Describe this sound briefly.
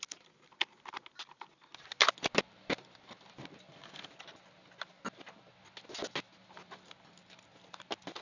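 Plastic parts of an airsoft rifle and hand tools being handled on a workbench: irregular clicks, taps and knocks.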